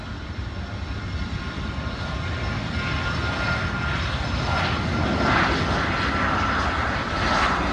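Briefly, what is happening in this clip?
Hawker 800XP business jet's twin turbofans at takeoff power.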